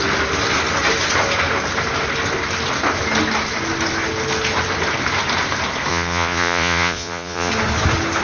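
Steady rain pattering on a corrugated tin roof, an even, dense hiss that dips briefly about six and a half seconds in.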